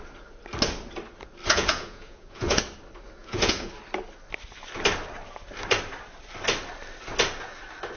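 Motorcycle engine being kicked over again and again without firing, about nine strokes at roughly one a second, each a sharp puff that fades. The engine is being cranked to pump carbon cleaner out of the combustion chamber.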